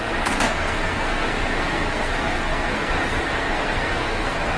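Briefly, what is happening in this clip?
Steady noise of commercial-kitchen ventilation fans.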